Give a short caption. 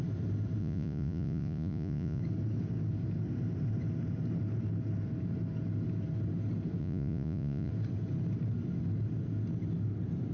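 Cabin noise of a Boeing 777-200 climbing after takeoff, heard inside the cabin at a window seat: the engines and airflow make a loud, steady low drone.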